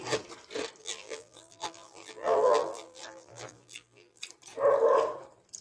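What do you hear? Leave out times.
Crunchy chicharon (fried pork rind) being chewed: a run of small crisp crunches and mouth clicks.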